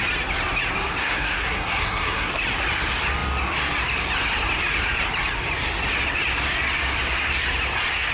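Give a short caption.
Continuous, dense din of hundreds of birds calling as a mixed roost of jackdaws, glossy ibises, cattle egrets and egrets comes in to sleep, over a low rumble.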